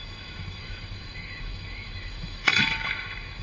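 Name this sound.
rifle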